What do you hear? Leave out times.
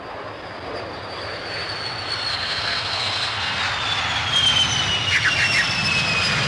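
Jet fighter engines running.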